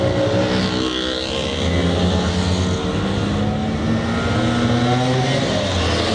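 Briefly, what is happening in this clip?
Motor scooters riding off one after another, several small engines running at once, their notes rising as they accelerate and falling away as each one passes.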